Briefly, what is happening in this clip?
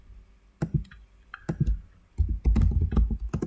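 Typing on a computer keyboard: a few separate keystrokes.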